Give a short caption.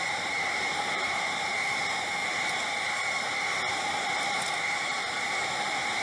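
Electric commuter train passing close by at speed.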